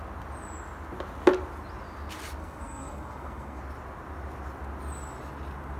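One sharp knock about a second in over a faint steady hum, with a faint, very high, short falling chirp repeating about every two seconds.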